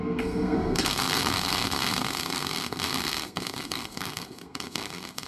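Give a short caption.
Wire-feed welding arc crackling and hissing as a weld bead is run on a steel frame tube joint.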